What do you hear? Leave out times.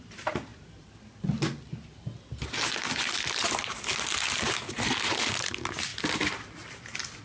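Plastic air-cushion packing crinkling as it is handled and pushed aside inside a cardboard box.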